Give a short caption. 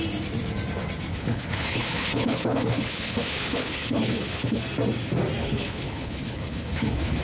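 Hand sanding of the painted Yamaha R15 fuel tank: sandpaper rubbing over the paint.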